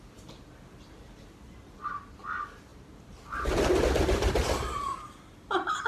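A white domestic duck gives two short quacks, then beats its wings hard as it is lifted, a loud flapping rush lasting about a second and a half, followed by more short cries near the end.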